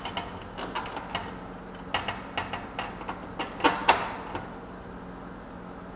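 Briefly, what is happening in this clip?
Irregular light clicks and metallic taps as a bolt, washer and nut are fitted by hand through the rubber grommet mounts of a metal radiator fan shroud.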